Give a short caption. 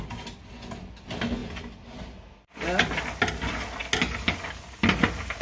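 Knocks and clatter of a metal baking tray being handled and set into an oven, over a low steady hum.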